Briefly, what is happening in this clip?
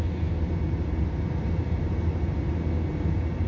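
Steady low rumble of a jet airliner's cabin in flight, engine and airflow noise heard from a window seat.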